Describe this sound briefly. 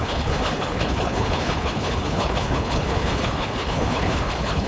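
Empty open freight wagons rolling past, their wheels clattering steadily over the rails in a loud, continuous run of noise.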